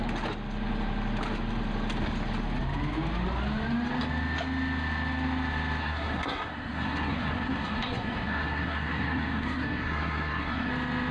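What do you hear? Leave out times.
Peterbilt 320 recycling truck's diesel engine idling.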